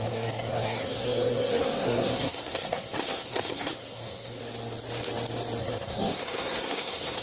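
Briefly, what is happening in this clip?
Vacuum cleaner switched on.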